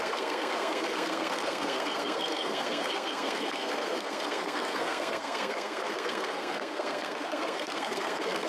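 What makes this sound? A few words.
birds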